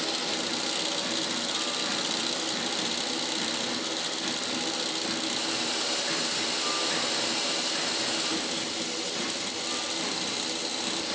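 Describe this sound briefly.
Oil filter production-line machinery running steadily, with a constant hiss over a machine hum.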